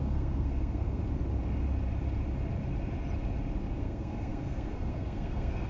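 Steady low drone of a light single-engine aircraft's piston engine and propeller, heard from inside the cockpit as the plane flares over the runway to land. It eases a little about two and a half seconds in.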